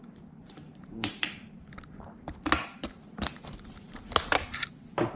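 About a dozen irregular, sharp clicks and knocks over a low steady background hum.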